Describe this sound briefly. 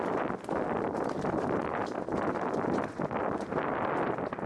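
Wind buffeting a head-mounted camera microphone, with the hoofbeats of the ridden horse carrying it running underneath.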